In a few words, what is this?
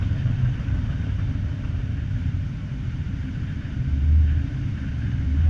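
motorcycle engine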